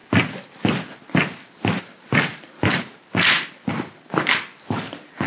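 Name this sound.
footsteps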